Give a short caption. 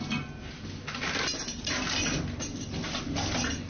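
Stainless steel pots, lids and utensils clinking and clattering in short runs.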